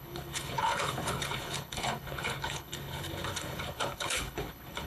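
Light handling noises: the cardboard gift box's flaps rustling and tapping as a rubber band is stretched around the box, with a sharper click about four seconds in.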